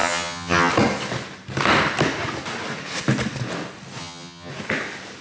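Cardboard shipping box being handled and opened by hand: a run of short scraping, rustling noises with a few thumps as the flaps are pulled open, thinning out near the end.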